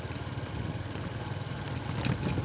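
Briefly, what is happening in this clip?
Motorcycle engine running at low speed while riding over a rough dirt track, with scattered knocks from the bumps.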